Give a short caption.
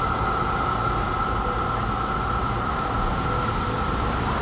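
Articulated B-class tram's steel wheels clunking over the tram square, the crossing where the tram tracks cut across the railway lines: a quick run of sharp knocks.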